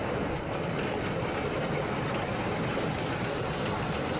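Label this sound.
train wagon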